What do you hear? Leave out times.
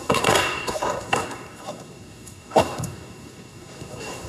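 Small plastic Lego pieces clicking and tapping as minifigure helmets are pulled off and pressed onto the figures: about six separate clicks.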